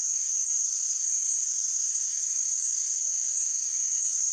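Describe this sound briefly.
Steady high-pitched insect chorus trilling without a break.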